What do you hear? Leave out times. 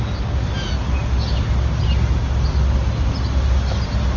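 Birds chirping.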